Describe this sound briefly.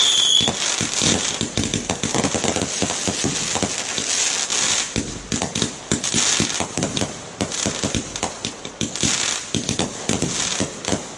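Fireworks fired from the ground in a rapid barrage of bangs and crackling bursts.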